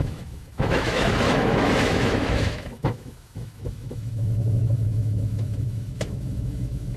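Inside the cab of a Toyota Hilux rolling over at 80 km/h with no rollover protection: a sharp impact about a second in, then two seconds of loud crashing and scraping as the unprotected cab body crushes against the ground, and another hit near three seconds. Once the truck comes to rest, a steady low hum remains.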